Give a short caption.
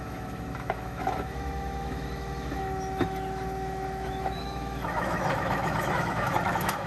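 Kubota U30-5 mini excavator working.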